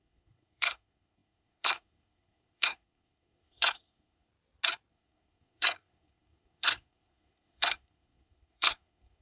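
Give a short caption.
Wall clock ticking.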